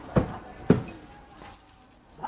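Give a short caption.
Heavy iron chain on a walking elephant clanking and jangling against the concrete as it steps.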